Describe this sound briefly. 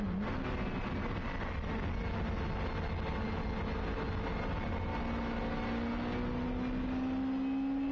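Singer Chamois historic racing saloon heard from inside the cabin: its Hillman Imp-based rear-mounted four-cylinder engine is at full throttle and very loud. The engine note climbs steadily and drops sharply at each gear change, several times.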